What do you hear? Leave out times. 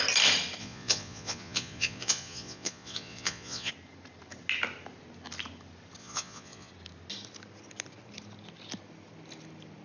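Hands handling small plastic slime containers and the slime inside: scattered sharp plastic clicks and crackles as lids are worked and containers tipped, with sticky squishes and pops from the slime.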